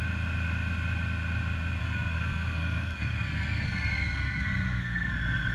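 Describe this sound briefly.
Triumph sport motorcycle engine heard from on board, running at a steady low road speed along the pit lane.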